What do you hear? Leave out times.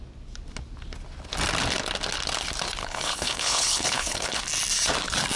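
A Doritos chip bag of thin foil-lined plastic crinkling loudly as it is handled and pulled open by hand.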